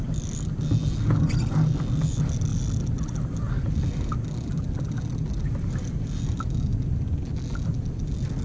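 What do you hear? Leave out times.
Steady wind rumble on the microphone aboard a fishing kayak.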